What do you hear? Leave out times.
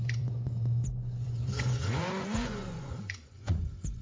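Car engine running with a steady low drone.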